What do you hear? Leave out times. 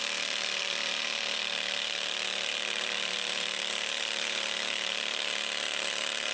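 Stock garden tractor's small engine held at full throttle under heavy load while dragging a weight-transfer sled, a loud, steady, rough drone that does not change pitch.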